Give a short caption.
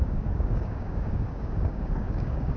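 Wind buffeting the camera's microphone: a loud, steady low rumble that rises and falls in gusts.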